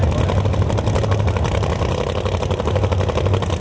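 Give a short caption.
A drag race car's engine running steadily at low speed, loud, with a fast, choppy pulse.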